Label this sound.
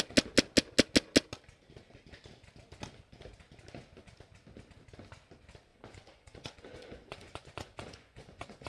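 paintball marker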